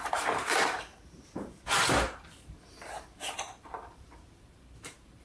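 Cardboard packaging being handled and worked at: rustling, scraping noises in short bursts, with a sharp knock early on the loudest, a second burst about two seconds in, smaller rustles after, and a single click near the end.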